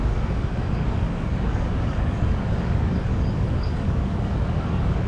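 Steady road traffic noise: a dense, even hiss and low rumble of vehicles with no distinct single events.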